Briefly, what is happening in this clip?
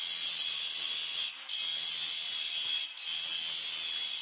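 A handheld electric power tool grinding against a flat sign panel.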